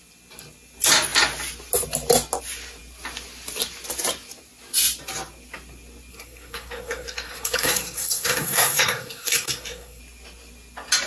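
Sharp plastic clicks and knocks of water purifier tubing and quick-connect fittings being handled around the filter cartridges, a close run of them after a second or so of near silence, then scattered lighter clicks and rustling with another cluster near the end.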